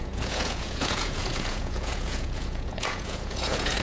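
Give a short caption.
Thin clear plastic film crinkling in irregular bursts as it is handled and trimmed away with scissors.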